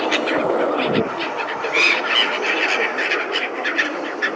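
Waterbirds calling on a river, gulls and ducks with short squawks and quacks, one clearer call about two seconds in. A busy scatter of close clicks and splashes runs beneath the calls.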